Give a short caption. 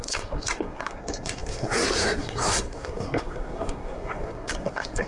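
A person biting and chewing braised pig's trotters close to a lapel microphone.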